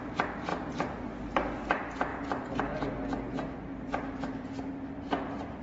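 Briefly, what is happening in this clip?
Kitchen knife chopping carrots into thin matchstick strips on a plastic cutting board.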